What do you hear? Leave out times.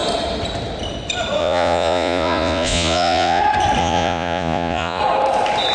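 Indoor handball game: the ball bouncing on the wooden court among shouting voices, all echoing in a large sports hall.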